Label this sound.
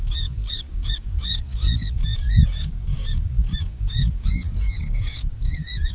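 falcon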